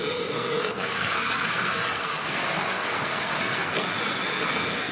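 Steady rush of river water. A thin high camera zoom-motor whine sounds for about the first second and again from about four seconds in, with a single click at about four seconds.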